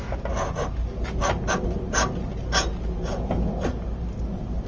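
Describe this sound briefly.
Stiff insulated #6 electrical wires being pushed through a metal conduit and outlet box by gloved hands, rubbing and scraping against the metal in a series of short strokes.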